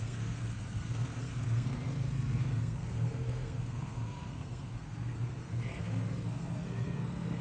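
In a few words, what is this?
vehicle engine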